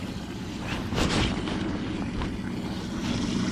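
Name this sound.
boat motor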